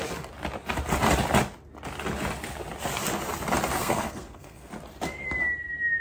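Brown kraft packing paper crinkling and rustling in bursts as it is handled and pulled from the box. Near the end a single steady whistle-like tone starts and slowly sinks a little in pitch.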